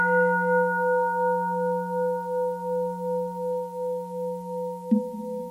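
A Tibetan singing bowl struck once, ringing with a low hum and several higher overtones that die away slowly with a wavering pulse. Near the end a second short strike sounds.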